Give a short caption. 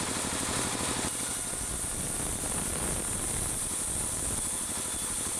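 Bandsaw mill running steadily, its blade sawing dry teak offcuts into 2 cm boards.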